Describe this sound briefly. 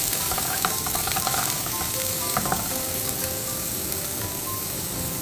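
Diced red onion and chicken pieces sizzling steadily in hot olive oil in a pan, with a wooden spoon stirring and scraping them around, its small knocks heard through the sizzle.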